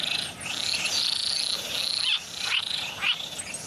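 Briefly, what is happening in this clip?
A chorus of frogs calling: many high, trilling calls repeating and overlapping, with a few short, sharp chirps among them.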